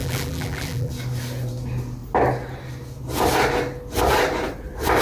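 Kitchen knife slicing an onion on a wooden cutting board: four separate knocks of the blade through the onion onto the board, about a second apart, starting a little past halfway.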